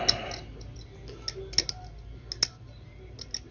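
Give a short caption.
Steel dental pick scraping and picking scale out of the bore of a Kubota D902 diesel fuel injector part: irregular sharp metallic clicks and scratches. The deposits are scaled hard inside the part.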